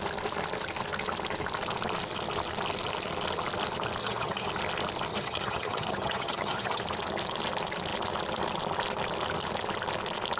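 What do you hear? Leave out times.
Small whole fish in a spicy gravy bubbling and sizzling steadily in a wok.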